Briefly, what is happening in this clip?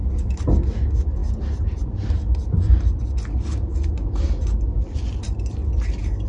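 A stiff brush scrubbing the metal burner and wire bail of an old oil lantern.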